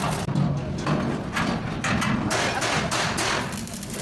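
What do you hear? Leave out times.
Hammer blows and clanks on steel parts of a thresher under construction.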